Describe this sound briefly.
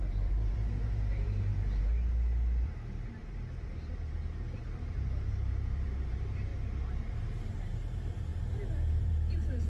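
Inside a moving car: strong, uneven low engine and road rumble fills the cabin, with faint, indistinct talk from the car radio underneath.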